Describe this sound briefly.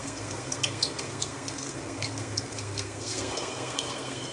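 Marinated chicken pieces deep-frying in hot oil: a steady sizzle with many small pops and crackles.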